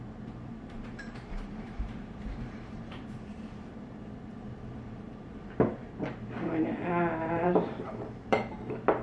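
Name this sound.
spoon and bowl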